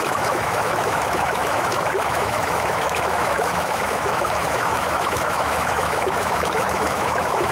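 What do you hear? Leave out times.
Steady rush of flowing water, like a stream running.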